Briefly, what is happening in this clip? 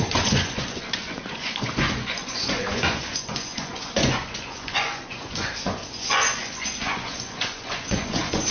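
A large wolf-like dog and a pit bull puppy play-fighting on a hard floor: scuffling, with claws clicking and scraping.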